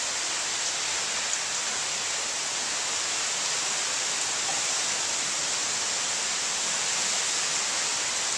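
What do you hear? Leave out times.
Heavy rain pouring steadily onto leaves and a garden in a severe storm.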